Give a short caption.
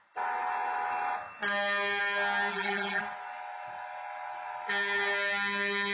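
Two long blasts from the onboard horn of a Herzog rail maintenance vehicle leading a train, sounded for a road crossing.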